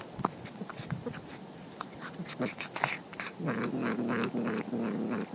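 Domestic cat chewing a rat, with quick wet clicks and crunches as it bites through the carcass. About three and a half seconds in, a low, drawn-out vocal sound from the cat lasts roughly two seconds.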